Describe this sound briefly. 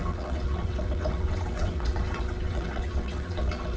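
Steady trickling and dripping water with a low hum underneath.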